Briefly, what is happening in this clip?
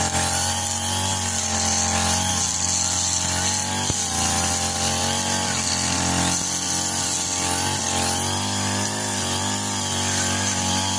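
Backpack brush cutter's engine running at high revs while trimming grass.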